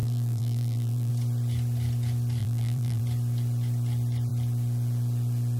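Steady low electrical hum with a stack of overtones, a constant buzz laid over the whole recording.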